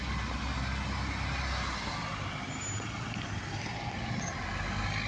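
Steady outdoor background noise: a low rumble under an even hiss, with no distinct event.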